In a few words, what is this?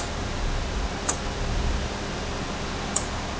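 masking tape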